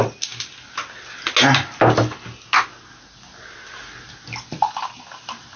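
Cola poured from a plastic bottle into a cup, with a faint fizzing pour and a few small glugs around four and a half seconds in. Before it come several sharp knocks and clatters from the bottle and tableware being handled.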